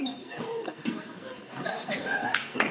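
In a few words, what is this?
strikes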